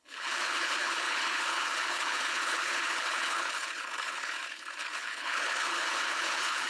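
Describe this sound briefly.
Ocean drum tilted slowly back and forth, the beads inside rolling across the drumhead in a soft, steady hiss like surf.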